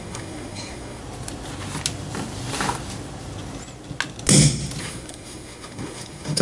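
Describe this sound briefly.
Hand tools worked and set down on a wooden workbench while holes are made in denim for eyelets: five or so sharp clicks and knocks.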